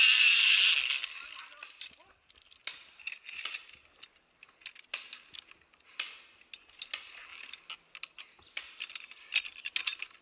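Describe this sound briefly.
Zipline pulley running along a steel cable.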